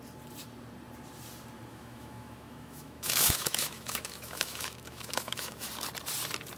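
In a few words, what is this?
packing paper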